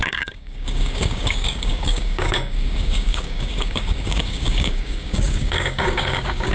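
Clear plastic packaging bag crinkling and rustling as it is handled and opened by hand, with small metal parts inside clinking.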